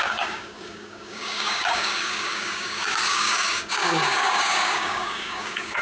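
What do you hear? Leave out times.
Fast touch-typing on a hand-wired split Dactyl Manuform keyboard with silicone-lubed Gateron Brown tactile switches: a dense, continuous patter of key presses.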